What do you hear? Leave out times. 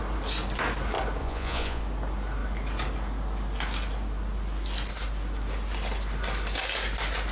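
A kitchen knife trimming and peeling onions on a plastic cutting board: irregular taps and clicks of the blade on the board, with the dry onion skins being pulled off in between.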